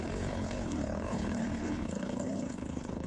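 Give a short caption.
Motorcycle engine running on the move, its pitch rising and falling constantly as the throttle is opened and closed.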